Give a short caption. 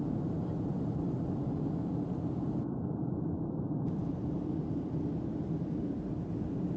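Steady, low drone inside the cabin of a Boeing 737-700 in flight: its engines and the airflow over the fuselage, heard from a window seat over the wing.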